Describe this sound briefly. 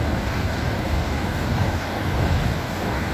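Steady rush of a fast mountain river over stones, mixed with road traffic.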